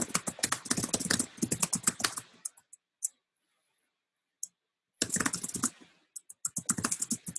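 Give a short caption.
Typing on a computer keyboard.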